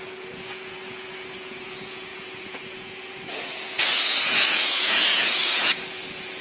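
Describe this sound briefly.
High-pressure car-wash lance spraying water onto a car's glass, a loud even hiss in two bursts.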